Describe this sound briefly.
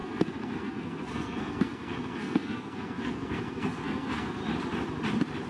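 A small engine running steadily, with irregular clicks and knocks over it.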